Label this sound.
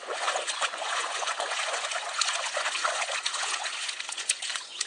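water splashing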